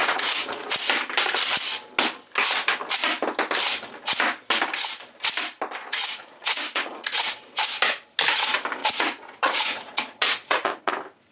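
AR-style 6.5 Grendel rifle's action worked by hand over and over: the charging handle pulled and the bolt carrier snapping home, chambering and ejecting live rounds in a rapid string of sharp metallic clacks that stops just before the end. Each round is extracted and ejected cleanly by the reworked extractor.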